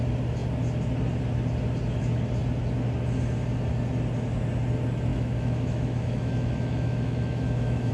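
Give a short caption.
Miller E2 furnace running in cooling mode, its blower giving a steady, unchanging low hum.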